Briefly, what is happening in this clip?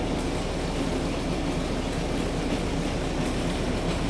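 Van de Graaff generator running, its motor and belt making a steady mechanical hum while the dome charges up.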